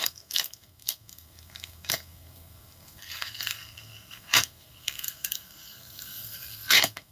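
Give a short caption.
A cheap tablet being pulled apart by hand.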